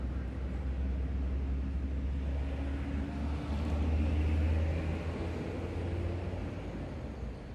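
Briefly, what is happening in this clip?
Steady low rumble of motor traffic.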